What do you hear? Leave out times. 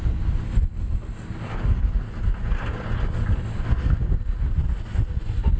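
Dump truck's diesel engine running while its tipper bed is raised to unload rock and soil, with wind buffeting the microphone.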